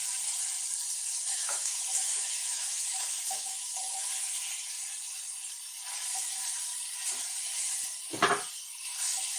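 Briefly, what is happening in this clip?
Chopped okra frying in oil in a clay pot, with a steady sizzle, stirred with a wooden spatula that scrapes and knocks against the pot.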